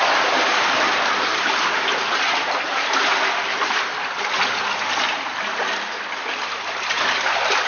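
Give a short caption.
Wastewater flowing and splashing steadily along an old collector sewer channel.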